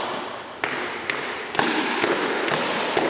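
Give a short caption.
Drill team's boots stamping in unison on a hangar floor: a series of sharp stamps, each ringing out in a long echo through the hangar.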